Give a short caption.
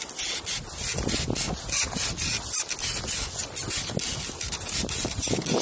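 Something rubbing and scraping right against the camera microphone: a continuous, irregular scratchy crackling.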